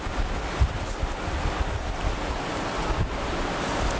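Steady hiss of room noise picked up by the table microphone, with a few faint low thumps.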